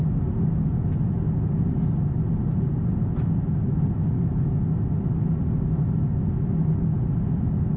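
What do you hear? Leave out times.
Steady low drone of an Airbus A350-1000's cabin in flight, the noise of its Rolls-Royce Trent XWB-97 engines and the air rushing past the fuselage, heard from a window seat. A few faint ticks come through now and then.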